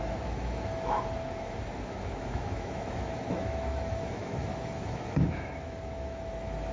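Steady hum of gym ventilation with a constant tone, broken by a single sharp knock about five seconds in and a softer one near the start.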